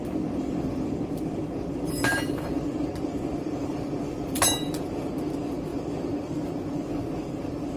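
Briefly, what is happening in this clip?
Steady hum of the charcoal forge's air blast. A few sharp metal clinks.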